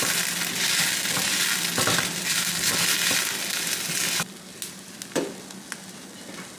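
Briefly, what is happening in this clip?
Fried rice with tempeh and vegetables sizzling in a frying pan as it is stirred and turned with a spatula.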